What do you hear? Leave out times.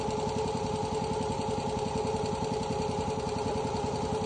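An engine idling steadily at an even, unchanging pitch.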